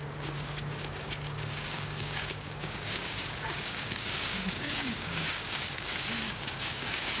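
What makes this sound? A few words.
leaves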